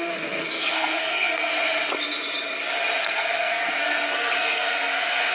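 Class 450 Desiro electric multiple unit moving off, a steady electric whine from its traction equipment with a few sharp clicks from the wheels.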